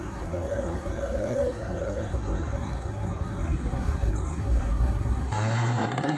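Heavy truck V8 engines running hard uphill with road noise, heard from inside a truck cab as an old Iveco Turbostar 190.48 with a tuned V8 overtakes. About five and a half seconds in, the sound switches abruptly to something different.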